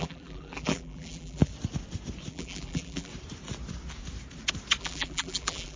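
A dog digging in dry soil, its paws scraping and scratching at the earth in a string of short, sharp scratches that come thicker and faster near the end.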